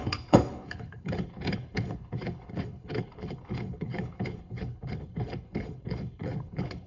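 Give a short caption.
Clutch spring compressor tool being worked on its threaded rod to let the compression off the scooter clutch's contra spring. Two sharp knocks come first.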